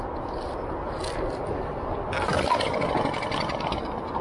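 British Seagull two-stroke outboard given one pull on its wrap-around starter cord about two and a half seconds in: a short, sharp whirr as the cord rips off the flywheel and the engine turns over without catching. Under it a steady wash of water-like hiss.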